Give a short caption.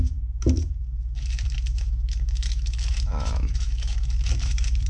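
Handling noise from unboxing.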